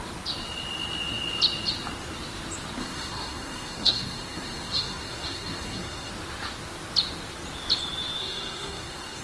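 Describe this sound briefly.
Rushing stream running steadily over rocks.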